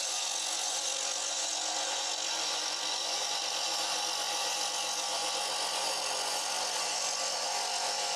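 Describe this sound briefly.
Dremel scroll saw running steadily with a hum, its reciprocating blade cutting through a piece of plywood.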